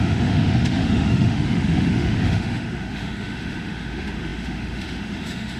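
Steady running noise of self-contained marine air conditioner units, their blowers and compressors running on test. It is somewhat louder for about the first two and a half seconds, then settles to an even level, with a few light clicks.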